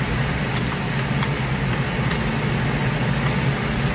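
Steady hum and hiss of a fan or air-conditioning unit running, with a few faint ticks over it.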